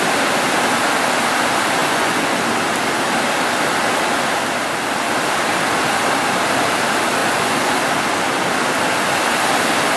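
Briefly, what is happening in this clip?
Heavy rain falling steadily, a dense even hiss with no thunder or distinct drops standing out.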